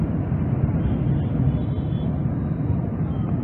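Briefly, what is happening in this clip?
Steady rumble of road traffic on a wet street, with motorbikes and auto-rickshaws passing.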